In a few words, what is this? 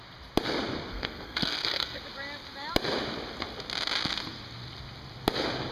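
fireworks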